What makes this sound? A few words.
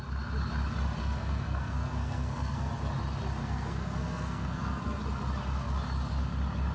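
engine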